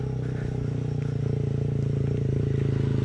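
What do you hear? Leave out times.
A motor vehicle's engine running steadily.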